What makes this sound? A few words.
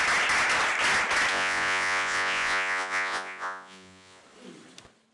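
crowd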